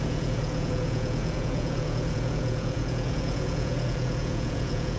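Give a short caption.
New Holland T4.75 tractor's four-cylinder diesel engine running steadily, heard from inside the cab.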